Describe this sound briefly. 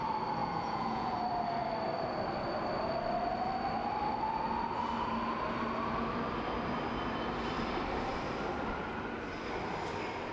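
Budapest M4 metro train, an Alstom Metropolis unit, pulling out of the station over a steady rumble.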